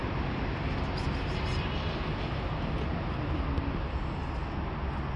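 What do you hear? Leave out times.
Steady city street traffic noise, a low rumble of cars on the road.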